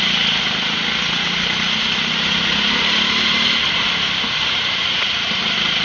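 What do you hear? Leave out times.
Go-kart's small petrol engine running hard on a lap, heard from on board, its drone rising and falling a little with the throttle, with other karts' engines running close by.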